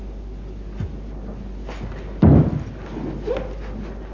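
An Odissi dancer's bare feet stamping on a wooden stage floor as she turns and lands: one loud stamp about two and a half seconds in and another at the very end, with lighter taps about a second in and near three and a half seconds.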